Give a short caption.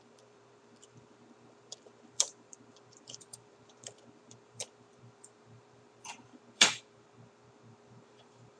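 Thin plastic water bottle being picked up and handled.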